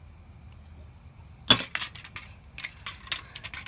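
A hammer smashes a plastic Nerf gun part on a concrete floor: two loud sharp blows about two seconds in, followed by a patter of smaller clicks and knocks as broken plastic pieces scatter across the concrete.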